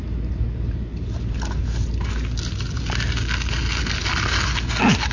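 Steady low outdoor rumble of traffic, with a hiss that swells and fades in the middle like a car passing. A short, loud, falling voice-like sound comes near the end.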